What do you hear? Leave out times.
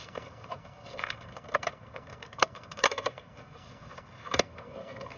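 Plastic interior door trim strip on a Chevy Colorado being pulled off by hand, its push-in clips letting go in a series of sharp clicks and snaps.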